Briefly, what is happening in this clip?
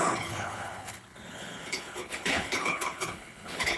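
Hand hammer striking a chisel set against a pressed-in valve seat in a cast iron Ford FE 427 tunnel port cylinder head, beating the seat out.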